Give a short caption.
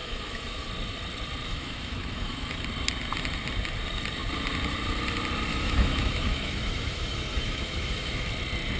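Dirt bike engine running at low revs on a downhill gravel descent.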